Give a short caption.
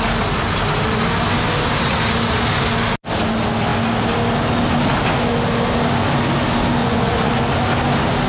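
Crawler dozer's diesel engine running loud and steady, heard from inside the screened cab.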